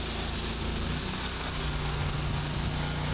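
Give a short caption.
Mobile hot-water pressure washer running at 3000 PSI and 8 gallons a minute through a single gun: a steady engine and pump drone under the hiss of the high-pressure jet striking wet pavement.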